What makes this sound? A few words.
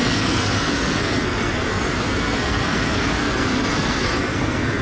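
aircraft engine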